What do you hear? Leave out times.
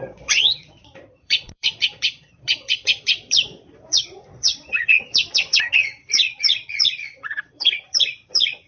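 Long-tailed shrike singing vigorously in its aggressive, challenging 'narung' mode: a fast, almost unbroken stream of short, high, chattering notes and whistled phrases, with only brief pauses.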